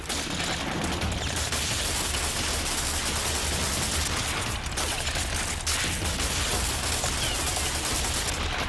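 Continuous battle gunfire: many guns, a pistol and a machine gun among them, firing rapidly, with the shots overlapping into one steady din.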